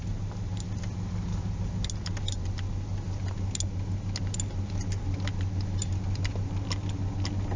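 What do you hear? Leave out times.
Old car's engine running with a steady low hum, heard from inside the cab while driving a bumpy dirt track, with frequent light clicks and rattles throughout.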